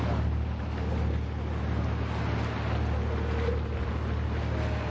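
Steady low drone of a boat's engine heard on board, with an even hiss of wind and water rushing past.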